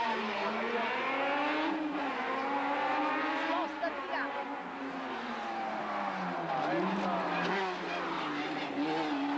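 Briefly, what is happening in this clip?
Open-wheel-style sports-prototype race car's engine driven hard up a hillclimb course: the revs climb through each gear and drop back sharply at every upshift or lift for a corner, over and over.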